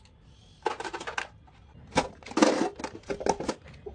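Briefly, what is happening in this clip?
Small metal tin coin box being handled: sharp clicks and taps of small stationery items and the tin lid.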